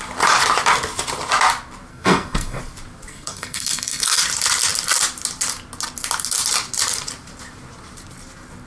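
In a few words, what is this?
card pack wrapper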